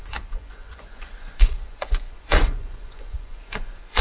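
Sharp plastic-and-metal clicks and knocks of circuit breakers being pushed and snapped onto the bus bar of a nearly full breaker panel, about six in all, the loudest a little past halfway and another strong one near the end.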